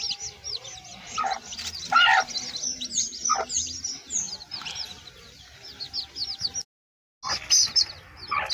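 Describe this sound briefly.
Young chicks peeping continually in quick, high chirps, with a hen clucking now and then.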